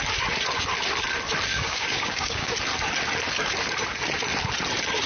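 Walking footsteps crunching on a dry dirt trail, with dogs trotting alongside and a dog panting.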